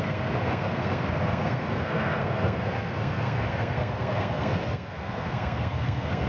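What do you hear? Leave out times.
Jet engine noise from a Boeing 737-800's CFM56-7B turbofans running up to takeoff thrust.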